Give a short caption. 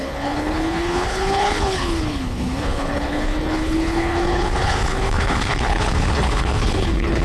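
Kawasaki Ninja 300's parallel-twin engine accelerating hard.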